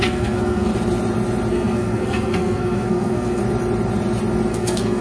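Steady low hum of a motor or electrical appliance, with a short click at the start and a few faint clicks later.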